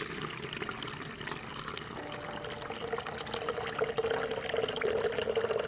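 Water poured steadily from a plastic jug into a fountain basin filled with pebbles, splashing and filling. The pour grows louder toward the end, then stops suddenly.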